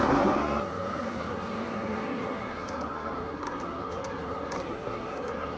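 A motor vehicle's engine idling steadily, dropping in level about half a second in, with a few faint light clicks later on.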